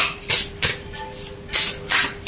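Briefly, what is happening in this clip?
A deck of tarot cards being shuffled by hand: a quick, irregular run of about a dozen short, crisp strokes of card against card.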